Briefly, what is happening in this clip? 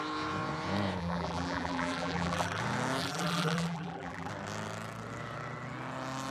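Straight-piped Pontiac G8 GT V8 revving and accelerating through gears, its pitch climbing and dropping again and again.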